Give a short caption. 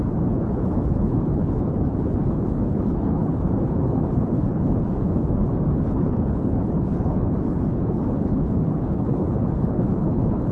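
Jet airliner cabin noise in flight: the steady, deep rumble of engines and rushing air heard inside the cabin, unchanging in level, with little high hiss.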